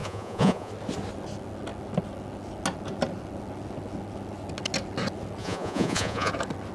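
Scattered knocks and clicks of hands working on a hard-shell top case being fitted to an electric scooter's rear rack. The loudest knock comes about half a second in, and a small cluster of clicks follows around five to six and a half seconds in.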